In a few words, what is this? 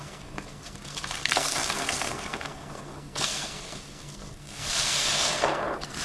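sponge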